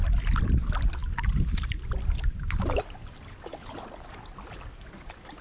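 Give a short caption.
Kayak paddling on calm water: paddle strokes splashing and dripping, with small scattered splashes.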